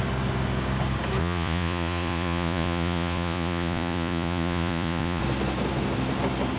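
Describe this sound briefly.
Engines of compact construction machines running under load, a Vermeer CTX100 stand-on mini track loader among them: a steady, loud engine drone with several pitched tones that shift a little as it works the dirt.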